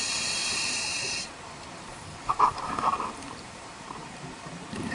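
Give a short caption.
Scuba diver breathing through a regulator underwater. About five breaths, each a short hiss of inhalation through the demand valve, with the low bubbling rumble of exhaled air between them.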